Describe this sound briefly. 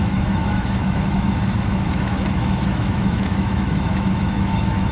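Steady cabin noise inside a Boeing 757-200 taxiing on the ground, its Rolls-Royce RB211 engines near idle: an even rush with a steady hum and a higher whine.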